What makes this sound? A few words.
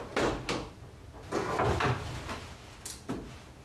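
plastic clips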